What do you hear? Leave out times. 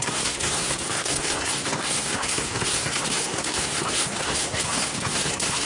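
NODA stationary petroleum engine running, a steady rapid clatter of clicks and knocks from its moving parts.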